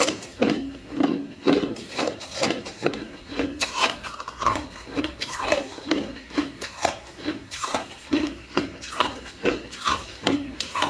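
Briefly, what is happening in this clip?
Hard, clear ice cubes being bitten and chewed close up.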